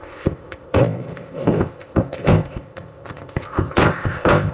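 Apple Pencil cardboard box handled on a tabletop: a series of sharp knocks and short scrapes, about five loud ones, as the box is set down and its lid is pulled off the tray.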